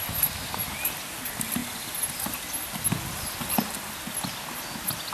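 Hoofbeats of a Hanoverian gelding moving over a sand dressage arena: a steady run of low thuds, a few a second.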